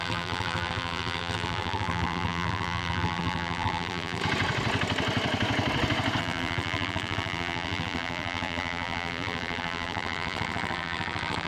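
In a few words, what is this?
hand tractor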